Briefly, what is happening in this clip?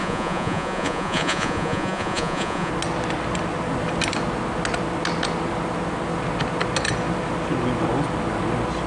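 Scattered light clicks and taps of a metal skylight bar and clip being handled and adjusted on a wooden block.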